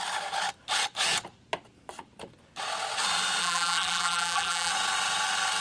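Cordless drill backing out a rusted screw that isn't gripping anything: a few short bursts on the trigger, then running steadily for the last three seconds or so.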